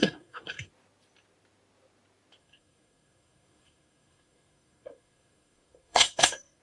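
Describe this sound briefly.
Gears and shafts of a Honda MT5 four-speed gearbox clinking and knocking against each other and against the crankcase as they are fitted by hand.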